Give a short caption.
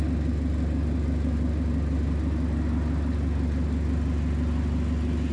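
A bus running steadily on the road, with a continuous low engine drone and road noise.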